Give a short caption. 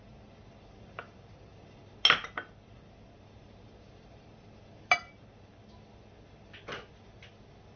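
Glass bowls and a stainless steel cup being set down on a granite countertop: a series of separate clinks and knocks, about ten in all.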